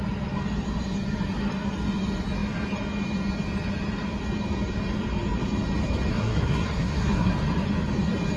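Covered hopper cars of a Union Pacific grain train rolling past at a grade crossing: a steady, continuous rumble of wheels on the rails.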